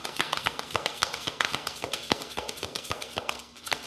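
A deck of tarot cards being shuffled by hand: rapid, irregular taps and flicks of the cards against one another, thinning out a little near the end.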